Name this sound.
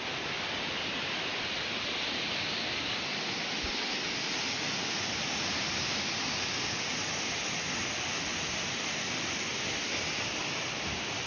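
water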